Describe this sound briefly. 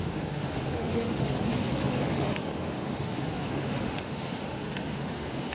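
Live-steam model truck running as it drives over paving, a steady mechanical sound with scattered light clicks.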